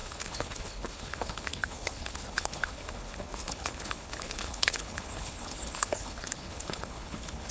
Court-St.-Étienne, Belgique - Snow is melting
On this very small road, snow is melting everywhere.